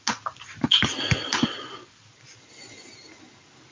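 A few sharp clicks and knocks in the first two seconds, then near silence.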